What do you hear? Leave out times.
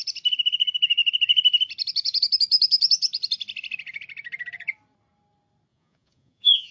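Cucak ijo, a green leafbird, singing in varied phrases.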